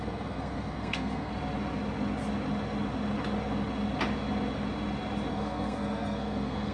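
Mecca Turn 460x1000 lathe running with a steady hum while the feed rate is being increased. A few sharp clicks come from the feed-gearbox levers being shifted, the clearest about half a second in and again a little past the middle.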